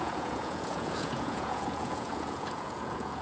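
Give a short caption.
John Deere 7510 tractor's six-cylinder John Deere 6068 diesel running steadily as the tractor is driven slowly across gravel.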